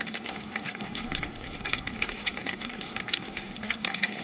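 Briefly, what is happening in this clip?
Underwater crackle of many irregular sharp clicks and snaps, the sound of snapping shrimp on the bottom, heard through the camera's waterproof housing, with a few low rumbles.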